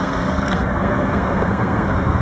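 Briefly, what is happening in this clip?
Steady low rumble of an NS Koploper (ICM) electric intercity train approaching slowly over the station's tracks and points, with a faint hum.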